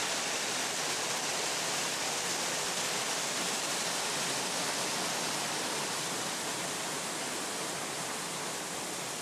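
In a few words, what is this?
river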